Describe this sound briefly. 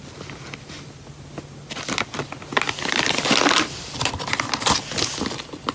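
Clear plastic parts bags crinkling as they are handled.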